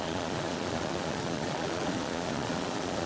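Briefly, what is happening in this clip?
Steady rush of water pouring through a spillway, a continuous even hiss with no pauses.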